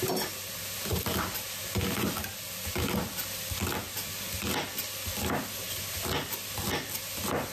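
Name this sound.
knife chopping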